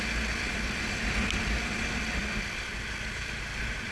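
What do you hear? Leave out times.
Motorbike engine running while riding at street speed, with wind and road noise on the microphone.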